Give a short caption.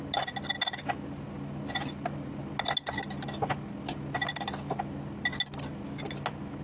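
A metal spoon clinks and scrapes against a glass mixing bowl while vegetables are stirred, with sharp ringing clinks over a steady low hum.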